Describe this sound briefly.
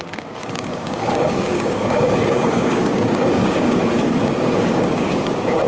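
Tobu Tojo Line electric commuter trains running over wet track.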